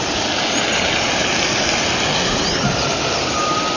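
Steady outdoor background noise, with a faint short whistle near the end.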